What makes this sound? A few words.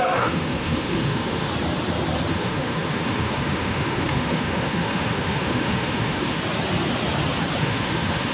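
rooster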